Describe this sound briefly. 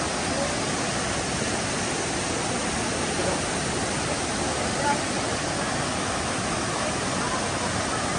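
Steady rushing of several small waterfalls pouring into a pool.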